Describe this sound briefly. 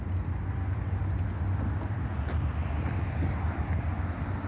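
Road traffic on a busy multi-lane road: a steady rumble of passing cars.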